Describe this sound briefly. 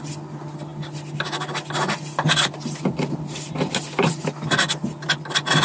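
Putty knife scraping and spreading filler over a damaged corner of a speaker cabinet, in short irregular strokes with sharp scrapes now and then, over a steady low hum.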